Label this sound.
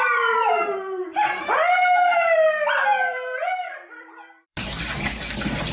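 dog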